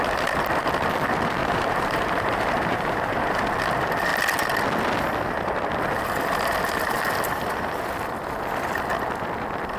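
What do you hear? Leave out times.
Mountain bike rolling along a gravel road.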